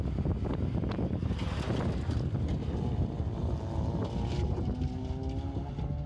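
Touring-class hillclimb rally car at full throttle passing close by, first a loud rush of engine and road noise with sharp crackles, then an engine note that rises in pitch as the car accelerates out of the hairpin and climbs away.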